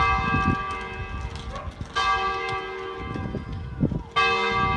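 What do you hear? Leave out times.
A single church bell tolling slowly.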